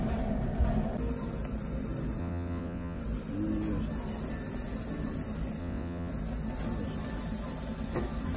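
Slices of beef sizzling on a tabletop gas yakiniku grill: a steady hiss that starts about half a second in.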